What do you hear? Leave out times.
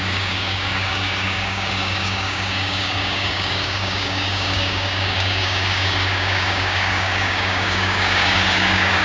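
Car driving along.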